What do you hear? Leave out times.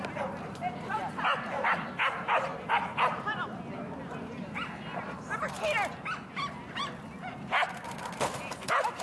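A dog barking in quick runs of several sharp barks, again and again, over a steady murmur of background voices.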